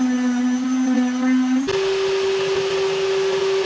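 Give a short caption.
Palm sheet sander running on pine boards.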